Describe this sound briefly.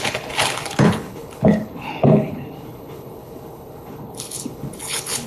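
Thin plastic packaging bag crinkling and rustling as it is handled and opened.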